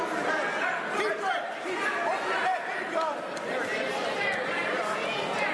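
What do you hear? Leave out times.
Spectators in a gymnasium talking and calling out, many voices overlapping in an echoing hall.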